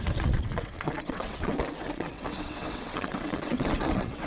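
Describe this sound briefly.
Mountain bike descending a rough dirt and gravel singletrack: constant rattling of the bike and tyres over stones and roots, with frequent knocks and wind on the microphone.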